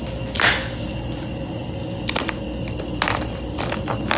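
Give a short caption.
Hard plastic toy animal figures clicking and knocking against each other in a box as they are handled, in scattered single knocks with some rustling.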